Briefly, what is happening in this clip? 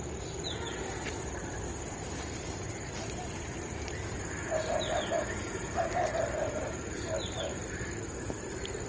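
Rural outdoor ambience.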